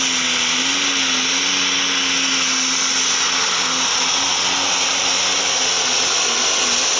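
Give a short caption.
Pro Stock pulling tractor's turbocharged diesel engine running at full power on a pull.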